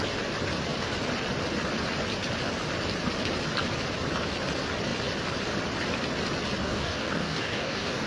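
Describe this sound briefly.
Gentle rain falling steadily, an even hiss with faint scattered drop ticks.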